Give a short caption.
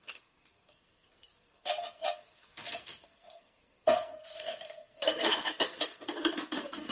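Aluminum cook pots clanking and scraping as a small inner baking pan is lifted out of a larger pot with a pot gripper and set down.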